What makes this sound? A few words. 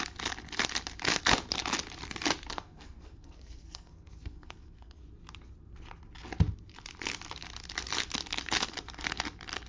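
cellophane wrapper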